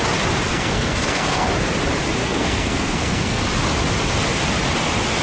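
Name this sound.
storm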